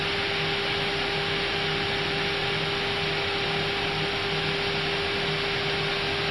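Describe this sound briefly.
Steady cockpit background noise of an Airbus A320 holding on the taxiway with its engines running: an even hiss with a constant electrical hum.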